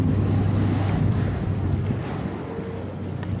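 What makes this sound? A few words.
crane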